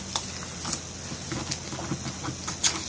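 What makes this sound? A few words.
paper handling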